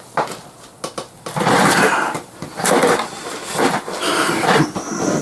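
Workbench handling noises: a few separate knocks and clunks of objects being moved and set down, with short bursts of rustling and scraping between them.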